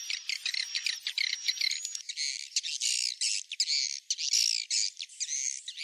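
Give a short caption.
A swiftlet lure-call recording, mixed from roosting-house sounds: many swiftlets twittering in dense, overlapping high chirps.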